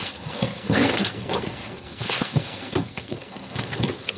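Irregular knocks, thumps and scuffs on a boat deck as a large common skate is handled and held down for measuring, over a rushing background noise.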